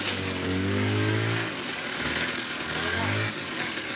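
Snowmobile engine revving: it climbs in pitch for about a second and a half, drops back, then revs up again briefly before easing off near the end.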